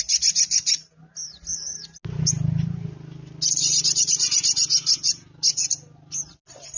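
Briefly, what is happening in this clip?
Male olive-backed sunbird singing.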